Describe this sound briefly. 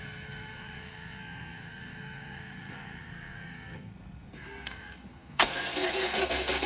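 Holden Cruze 1.8-litre F18D4 four-cylinder engine cranked over on the starter motor without firing, because the ignition coils are unplugged, to build oil pressure.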